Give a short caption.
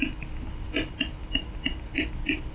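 Stylus ticking against a tablet screen during handwriting: about a dozen faint, irregular clicks.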